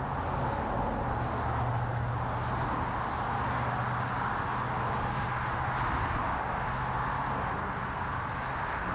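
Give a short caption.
Steady road traffic noise: cars passing continuously, with a constant low rumble.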